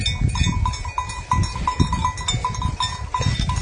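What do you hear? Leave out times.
A flock of Nepalese village sheep milling about, over a low rumbling noise that rises and falls.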